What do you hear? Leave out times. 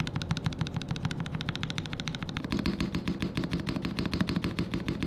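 Rapid keystrokes on a D60 Lite polycarbonate 60% keyboard fitted with lubed 8008 Inks linear switches, most of them bare without keycaps.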